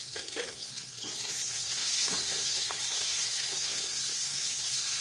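Sliced onions sizzling in hot oil in a metal wok, stirred with a metal spatula that scrapes and knocks against the pan. The sizzle grows louder about one and a half seconds in.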